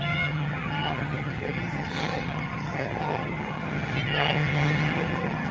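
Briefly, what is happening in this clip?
Indistinct voices of people talking, with background chatter over a steady outdoor hum; no clear words.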